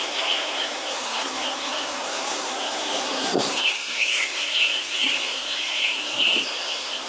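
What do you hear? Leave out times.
Many bees buzzing in a flowering holly tree, a steady hum.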